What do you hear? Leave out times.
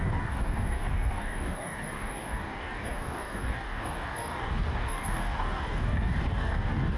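Wind buffeting the action camera's microphone while riding a bicycle downhill: a loud, low, rumbling rush that rises and falls with speed, easing off briefly a few times.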